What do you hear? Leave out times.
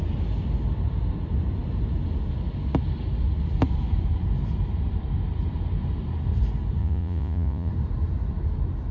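Car driving along a road: a steady low rumble of road and tyre noise.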